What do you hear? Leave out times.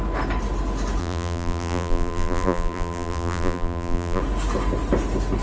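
A kitchen knife trims excess pie dough around a pie's rim, its blade scraping and tapping on the cutting board in short, irregular strokes.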